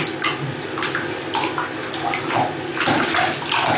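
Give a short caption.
Water running from a bath tap into a tub while a spaniel puppy drinks at the stream, with irregular splashing and lapping.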